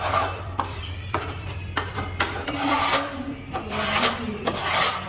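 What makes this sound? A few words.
plastering trowel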